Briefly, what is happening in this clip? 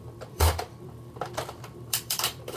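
Plastic clicks and clacks from a Nerf AccuStrike AlphaHawk bolt-action blaster being handled.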